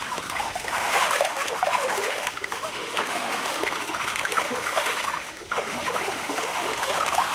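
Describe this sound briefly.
Lake water rushing and splashing around a hand trailed in it over the side of a moving boat.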